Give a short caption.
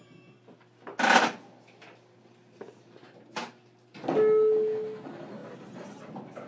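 Inside a standing JR Kyushu 817 series electric railcar.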